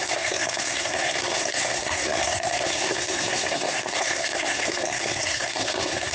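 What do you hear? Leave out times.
Cut okra pieces frying in hot oil inside a stainless steel electric kettle: a steady sizzle.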